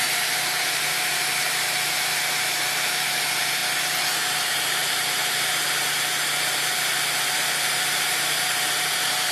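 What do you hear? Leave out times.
Ridgid 16-gallon, 6.5-horsepower wet/dry shop vacuum running steadily, its suction hissing through a long hose with a faint whine.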